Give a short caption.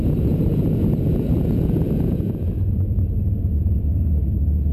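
Air-cooled 3.0-litre flat-six of a 1976 Porsche 911 running a 911 SC engine and SSI exhaust with a Dansk muffler, accelerating hard through the gears: the revs climb, drop at each shift and climb again.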